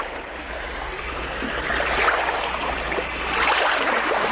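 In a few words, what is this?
water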